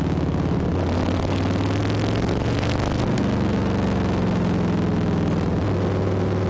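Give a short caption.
Harley-Davidson FXBB's Milwaukee-Eight 107 V-twin running through a Jekill&Hyde valve exhaust while riding. The engine note is loud and steady, its pitch stepping up and down with throttle and gear changes.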